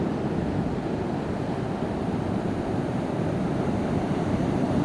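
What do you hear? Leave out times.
Ocean surf breaking and washing over a flat rock shelf and onto the beach.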